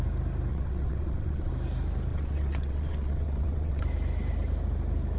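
Steady low rumble of the Mercedes-Benz Vito van idling, heard from inside the cab, with a couple of faint clicks about two and a half and three and a half seconds in.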